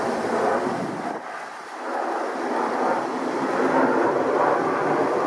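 Embraer 170 regional jet passing low overhead on approach with its gear down. Its jet engines make a dense rumble that fades and swells, mixed with strong gusty wind on the microphone. The sound cuts off abruptly near the end.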